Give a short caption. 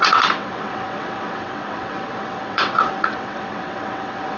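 Quick clusters of small sharp clicks and taps as pieces of chocolate are handled and set on top of cake batter in a mould.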